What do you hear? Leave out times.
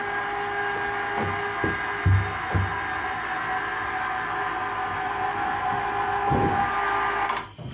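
Insects, crickets among them, chirping in a steady chorus.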